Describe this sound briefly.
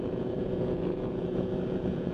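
A 2003 Honda CBR600 F4i's inline-four engine running under way, with wind and road noise.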